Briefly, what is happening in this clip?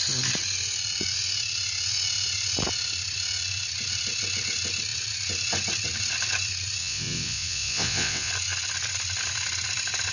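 Two battery-powered Thomas & Friends toy engines pushing nose to nose on plastic track, their small electric motors and gears whirring with a steady hiss and scattered clicks from the wheels and gearing.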